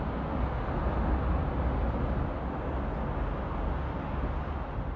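Steady road traffic noise: vehicles running close by on a city street, with a deep, constant rumble.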